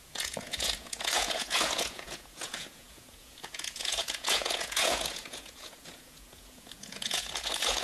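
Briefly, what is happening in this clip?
Foil wrappers of 2020 Panini Prizm Draft football card packs being torn open one after another.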